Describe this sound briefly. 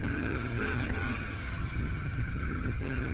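Dirt bike engine heard from the bike itself, revving up and down over and over as the rider works the throttle on a rough trail, with knocks and rattles from the bumps.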